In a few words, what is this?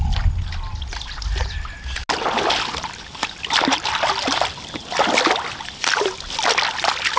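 water splashing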